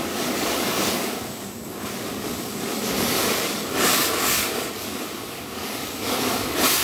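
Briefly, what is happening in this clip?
Narrow-gauge steam locomotive hissing steam and giving slow, irregular exhaust chuffs as it moves off.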